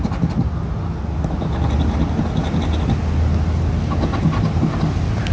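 Scratch-off lottery ticket being scratched, a faint scraping of the coating in short strokes. A low steady hum swells in the background in the middle.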